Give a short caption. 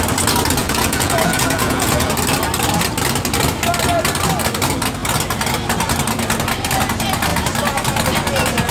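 A Chevrolet Malibu's engine revving amid crowd chatter.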